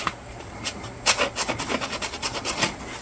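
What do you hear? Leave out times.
Old thermal compound being scraped off a laptop's CPU cooler by hand: faint, irregular scratching with small sharp clicks of the tool against the metal.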